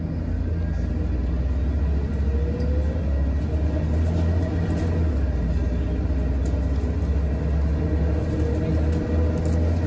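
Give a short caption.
City bus running along the road, heard from inside the passenger cabin.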